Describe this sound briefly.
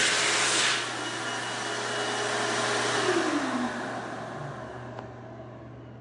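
2021 World Dryer SMARTdri Plus high-speed hand dryer running at full blast, a loud rush of air over a steady motor whine.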